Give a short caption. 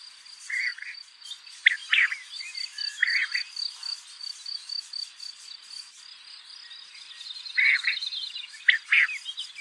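Outdoor ambience of insects keeping up a steady, high pulsing trill, with loud short bird calls in groups of two or three that come back several times.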